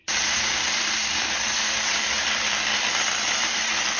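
Electric mixer switched on about a third of a second in, then running steadily with a constant hum as it whisks eggs and sugar into a foamy cake batter.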